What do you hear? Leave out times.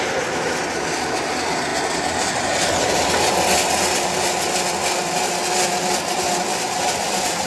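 RF030-080-100 rollform line for CD drywall profiles running, steel strip feeding through its forming rolls: a steady mechanical clatter and rumble.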